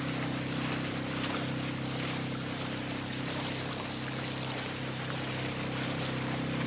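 A motorboat under way: its engine runs at a steady drone while water rushes and splashes along the hull.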